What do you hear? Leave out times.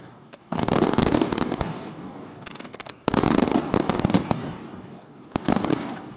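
Aerial firework shells bursting in a display.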